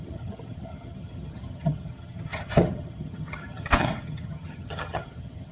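Hands handling packaging on a table: a cardboard processor box and a clear plastic clamshell tray are set down and shifted. There are a handful of short rustles and knocks, the loudest near three and four seconds in.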